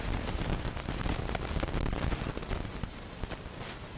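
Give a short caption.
Steady hiss with crackling, rustling bursts.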